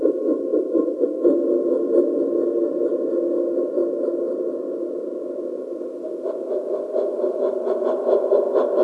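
Ensemble of indigenous wind instruments, among them panpipes, holding a dense cluster of long, overlapping tones. About six and a half seconds in, a fast pulsing of about four strokes a second joins and grows louder.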